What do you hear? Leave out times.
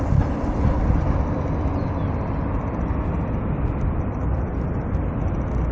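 Airbus A330 jet engines running at low taxi power as the airliner rolls along the taxiway: a steady rumbling hum.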